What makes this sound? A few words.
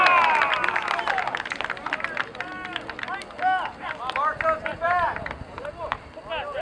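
crowd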